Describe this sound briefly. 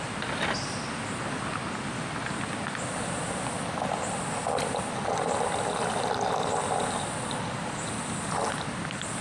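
Forest ambience.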